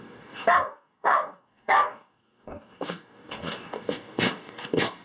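Small shaggy dog barking at the camera in frustration at not being allowed to play: three loud barks starting about half a second in, then a quicker string of shorter, softer barks.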